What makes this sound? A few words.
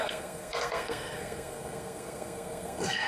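breathing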